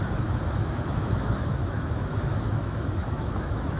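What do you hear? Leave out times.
Typhoon-force wind and driving rain: a dense, steady rush of noise.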